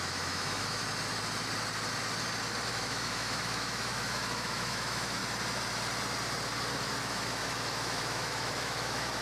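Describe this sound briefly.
Zetor Proxima 85 Power tractor's four-cylinder diesel engine running steadily under load as the tractor pulls a trailer up a dirt track.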